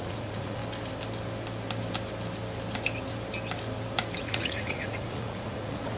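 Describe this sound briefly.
Chopsticks clicking and tapping against a glass mixing bowl while an egg is beaten, a run of quiet irregular light taps over a low steady hum.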